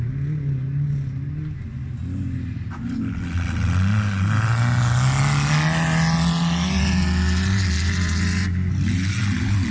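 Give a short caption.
Old wreck-race cars' engines revving hard on a dirt track, the pitch climbing and dropping over and over as they accelerate and lift off.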